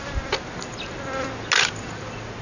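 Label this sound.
insect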